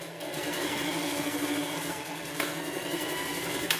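Electric sewing machine stitching, its motor speeding up and then easing off. There are two sharp clicks in the second half, and then the machine stops suddenly.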